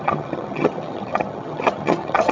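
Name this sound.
probe tapping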